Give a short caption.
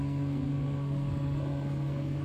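A motor droning steadily at one unchanging pitch, with no revving or pauses.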